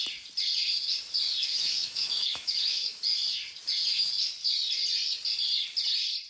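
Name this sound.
nestling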